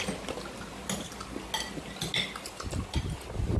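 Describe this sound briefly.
Tableware clinking during a meal: metal spoons tapping and scraping on ceramic bowls and plates, in many short clicks.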